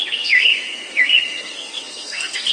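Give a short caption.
Songbirds singing: a steady stream of high chirps and trills.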